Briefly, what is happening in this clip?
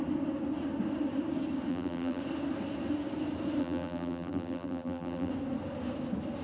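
Running noise of a ČKD Tatra KT8D5R.N2 articulated tram at speed, heard from inside the passenger cabin: a steady rumble of wheels on rail with faint steady tones from the running gear over it.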